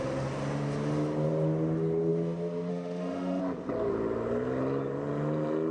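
2016 BMW M4 GTS's twin-turbo inline-six accelerating away hard, its exhaust note rising steadily in pitch. About three and a half seconds in there is a brief drop at an upshift, and then it climbs again.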